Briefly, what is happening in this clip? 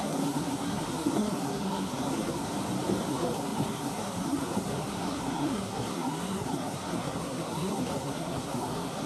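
Heritage train coaches running steadily on the rails around a curve, heard from an open carriage window.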